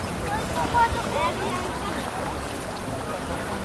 Poznan, Morasko, UAM Campus UAM - at the frozen pond
a few dozen ducks and a few swans occupying a frozen pond. lots of strollers around the area due to very warm Sunday.
Poznan, Poland, 23 February 2014